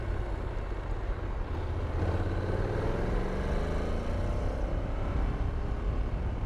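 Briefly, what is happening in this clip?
Honda NC750X DCT motorcycle on the move, heard from the rider's camera: a steady low rush of wind and road noise over the running engine.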